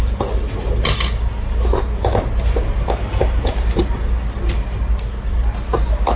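Small hand tools working on a smartphone's screws and plastic frame: light, irregular clicks and taps, with a few short high tones, over a steady low hum.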